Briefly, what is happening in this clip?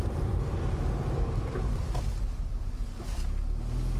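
Car reversing: its engine runs at low revs under light throttle, the pitch rising and falling a few times as it moves.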